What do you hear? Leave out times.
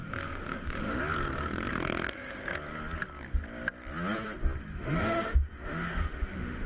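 Motocross bike engine heard from the rider's helmet, revving up hard and dropping back again and again through the corners and straights, with scattered knocks and a steady low rush of wind on the helmet camera.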